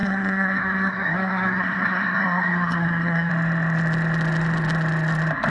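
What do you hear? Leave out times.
Motorcycle engine heard from on board while riding.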